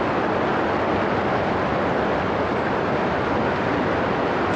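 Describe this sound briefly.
Steady rushing of river water and wind, with the low, faint drone of a passing inland cargo ship's diesel engine underneath.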